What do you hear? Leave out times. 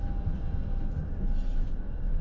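A coupled pair of ČKD Tatra T6A5 trams running along the track: a steady low rumble of wheels on rails with occasional clicks.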